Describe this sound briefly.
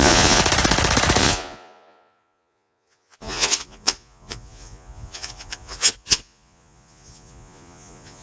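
FN P90 in 5.7x28mm firing full auto.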